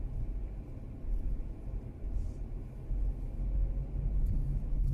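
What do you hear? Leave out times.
Mazda 3 driving in traffic: a steady low rumble of engine and road noise.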